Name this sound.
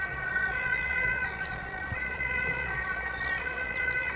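siren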